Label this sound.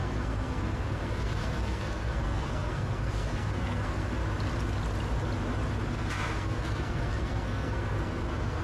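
kitchen machinery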